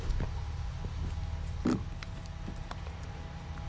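Steady low background rumble, with a few faint ticks and one short, sharp click about two seconds in.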